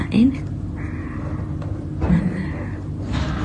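Fine-tip drawing pen scratching softly over a paper tile in short strokes, against a low steady hum, with a couple of brief faint vocal sounds.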